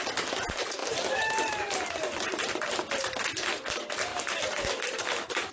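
Applause, several people clapping fast, with a long falling 'woo' cheer from one voice over it; it cuts off suddenly near the end.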